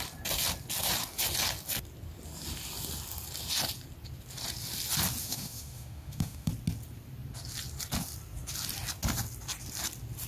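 Wooden stick scraping and raking dry dirt and charcoal off a foil-wrapped package buried in the ground, with loose earth crumbling and a few sharp knocks about two-thirds of the way through.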